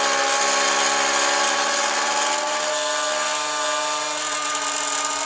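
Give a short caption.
Hydraulic pump of a tube bender's ram whining steadily.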